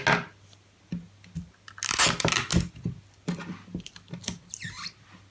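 Handling noises of jute twine and sticky tape on a tabletop, with a loud ripping scrape about halfway through as a strip of tape is pulled from a dispenser and torn off.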